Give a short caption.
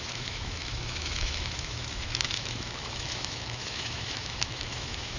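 Steak sizzling on the grate of a charcoal kettle grill, a steady hiss of fat frying over hot coals with many small pops and crackles.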